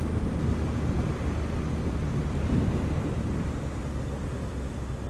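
Motorcycle riding at road speed: wind rushing over the microphone with the engine's low drone underneath, getting a little quieter near the end.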